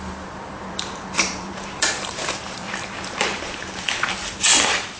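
A few short kissing smacks and light handling clicks on a dog and its plastic cone, the loudest smack near the end.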